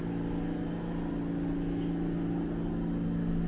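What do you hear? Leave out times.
New York City subway train standing at the platform with its doors open, giving off a loud steady electrical hum in two low tones over a low rumble.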